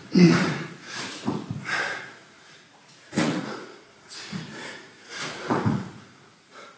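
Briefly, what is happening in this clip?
A man doing burpees barefoot on a rubber gym floor.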